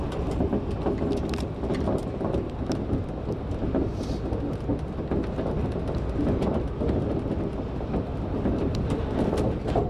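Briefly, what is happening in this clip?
Shonan Monorail 5000-series suspended monorail car in motion, heard from the cab: a steady running rumble from its rubber tyres on the track beam, with sharp clicks and knocks here and there.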